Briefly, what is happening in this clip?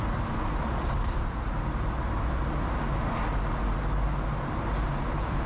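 Road noise from a Mercedes-Benz E-Class driving through city traffic: a steady low rumble.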